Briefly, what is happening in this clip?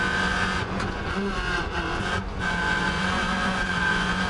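VW Lupo race car's engine heard from inside the cabin.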